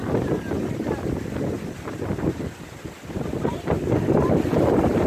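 Wind buffeting the microphone in uneven gusts. It eases briefly about two and a half seconds in, then blows harder.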